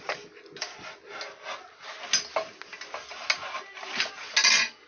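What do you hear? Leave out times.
Homemade pipe bender being worked by hand: steady metal clicks, knocks and rubbing from its frame and lever.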